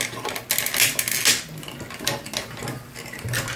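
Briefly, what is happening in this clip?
Hard plastic clicks, taps and rattles from a large plastic transforming robot dragon figure as its joints and parts are moved and repositioned by hand.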